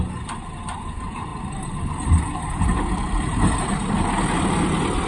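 Mahindra Bolero pickup's diesel engine pulling a heavy load off a ferry ramp and up a bank, growing louder as it approaches. A single thump a little over two seconds in.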